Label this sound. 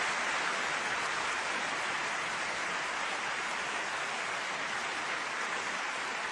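rain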